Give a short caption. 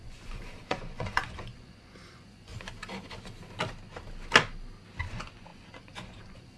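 Handling noise from a motherboard being moved about on its cardboard box: irregular knocks, clicks and rubbing.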